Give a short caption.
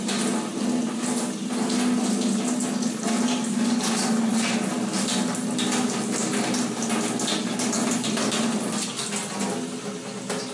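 Water running steadily from a faucet into a stainless steel sink and down the drain, with scattered clicks.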